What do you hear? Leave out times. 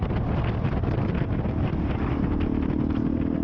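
KTM 390 Adventure's single-cylinder engine running at a steady cruise, its note rising and falling a little, with wind and road noise over the microphone.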